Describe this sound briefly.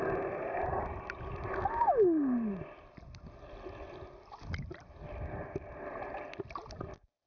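Underwater water noise as a swimmer films dolphins: rushing and gurgling bubbles, uneven in loudness with several abrupt breaks.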